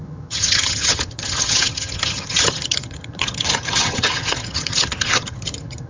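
Small pink printed plastic wrapper from an L.O.L. Surprise toy being unwrapped and crumpled by hand: dense crinkling with many sharp crackles, starting about half a second in and stopping about a second before the end.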